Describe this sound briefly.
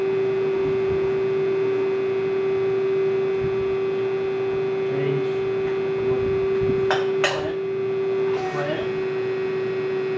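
Ganesh GT 1850 CNC lathe running with a steady hum while its tool turret traverses toward the chuck.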